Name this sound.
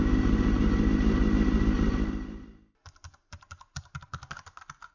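motorcycle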